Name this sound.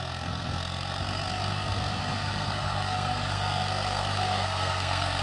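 tractor engine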